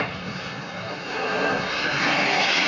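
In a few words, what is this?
blender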